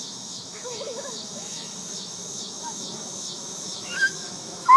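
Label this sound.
cicada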